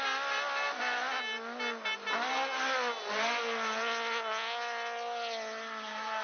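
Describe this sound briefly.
Rally car engine revved hard through a bend, its pitch climbing and dropping again and again with throttle and gear changes.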